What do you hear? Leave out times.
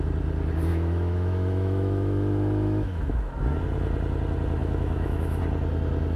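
Kawasaki ZX-10R motorcycle being ridden.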